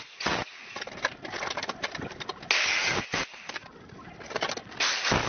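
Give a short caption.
Angle grinder cutting steel sheet.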